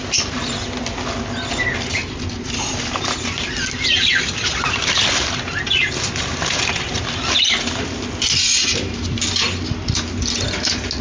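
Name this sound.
guinea pigs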